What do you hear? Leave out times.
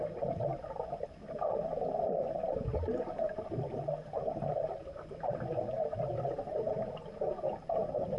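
Underwater sound of a scuba diver's regulator.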